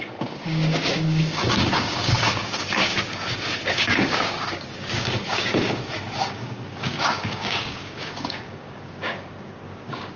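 Husky in labor moving about in a cardboard whelping box: a flurry of scrapes, rustles and knocks of paws and body against the cardboard and the paper scraps on its floor, easing off near the end.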